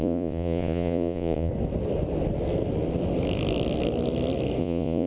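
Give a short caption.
Motocross dirt bike engine heard up close from on board, revving hard and climbing in pitch over and over as the rider works through the gears, falling back between pulls.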